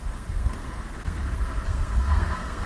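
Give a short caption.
Skis sliding over packed snow on a downhill run, with wind rumbling and buffeting on the camera's microphone.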